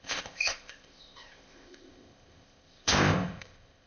Sound effects > Objects / House appliances
PORTA - DOOR - FORTE - HARD - HINGE - DOBRADICA - CHAVE - KEY - TRINCO - BATIDA - HIT - IMPACT - 3
porta - door - forte - hard - hinge - dobradiça - chave - key - trinco - batida - hit - impact
door, close, lock